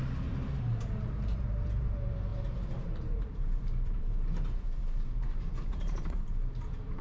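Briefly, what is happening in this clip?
The 6.9-litre turbo-diesel engine of a 2004 MAN 12.223 SLF city bus running under way, heard from the driver's cab, its note rising and falling a few times as the bus speeds up and slows. Road noise and occasional short knocks and rattles are mixed in.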